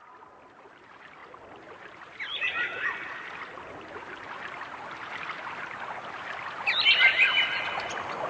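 Nature-sound intro fading in from silence: a soft, steady rush of running water with birds chirping in short bursts, faintly at the start, again about two seconds in, and loudest near the end.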